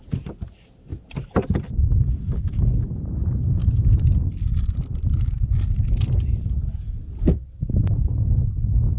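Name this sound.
wind noise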